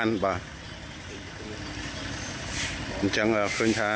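A motor vehicle's engine running, growing louder over about two seconds between stretches of speech.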